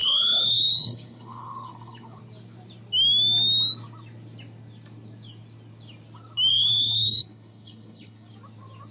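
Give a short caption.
Oriental magpie-robin calling.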